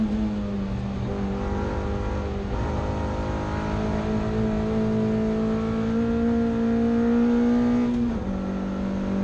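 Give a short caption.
Toyota MR2 race car's engine running hard at high revs, heard from inside the cabin.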